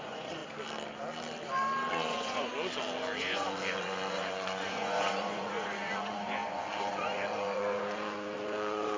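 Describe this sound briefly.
Twin-cylinder two-stroke gasoline engine (Desert Aircraft DA-100) of a large-scale radio-controlled Pitts Model 12 biplane running in flight during aerobatics.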